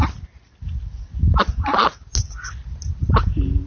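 Ducks calling with a few short, separate quacks spread across a few seconds.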